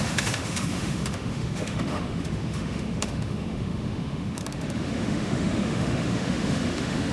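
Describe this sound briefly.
Steady rush of river water over a rocky shore, mixed with wind on the microphone.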